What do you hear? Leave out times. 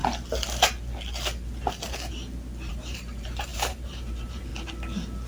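A dog gnawing on a beef cheek roll: faint, irregular crunches and clicks of its teeth on the chew.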